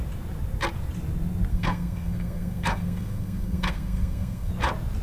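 A clock ticking about once a second, five ticks: the timer clock of a homemade time bomb hidden in a bag.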